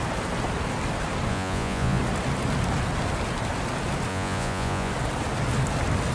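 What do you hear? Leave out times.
Steady rain, an even hiss with scattered faint drop ticks.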